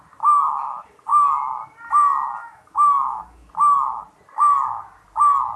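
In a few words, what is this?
dove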